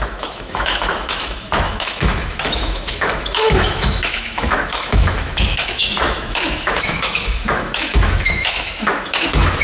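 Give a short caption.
Table tennis ball clicking back and forth off bats and table in a long rally, with the players' feet thudding on the floor.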